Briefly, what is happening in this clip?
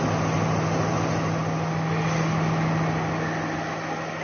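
Diesel train engine idling at a station platform.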